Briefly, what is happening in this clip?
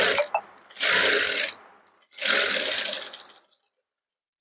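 Industrial flat-bed sewing machine stitching ready-made piping into a blouse seam in short stop-start runs.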